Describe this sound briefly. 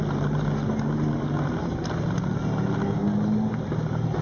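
Race car engine running at low revs, with a few brief rises in revs, heard at the open driver's window.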